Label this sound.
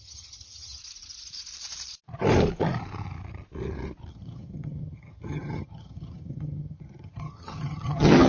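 tiger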